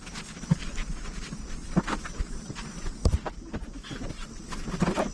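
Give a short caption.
Irregular light knocks and taps.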